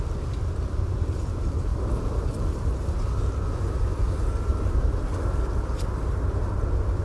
Staten Island
wind in reeds, container terminal in background